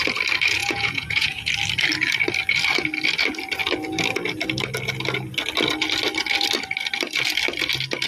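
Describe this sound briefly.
Metal spoon stirring ice cubes in a glass of iced drink: a quick, irregular run of clinks and rattles of ice and spoon against the glass, some ringing briefly.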